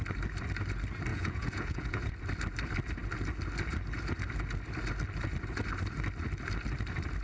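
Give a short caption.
Steady, loud, muffled rumble and hiss of wind and water on a GoPro Hero3's microphone inside its waterproof housing, as a pedal boat moves along the water.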